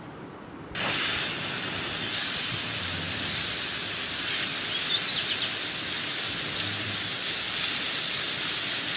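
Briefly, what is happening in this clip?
Muddy floodwater rushing along a roadside channel.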